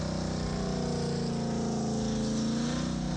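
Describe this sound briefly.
Chevy pickup truck's engine held at high revs during a burnout.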